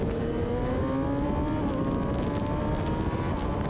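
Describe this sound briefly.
Kawasaki Ninja ZX-10R's inline-four engine under way, with wind rush on the microphone.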